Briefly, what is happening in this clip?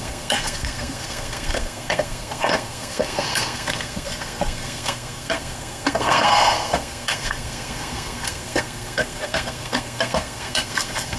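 Irregular small clicks and taps of a screwdriver working the motor terminal screws of a variable frequency drive, as they are loosened.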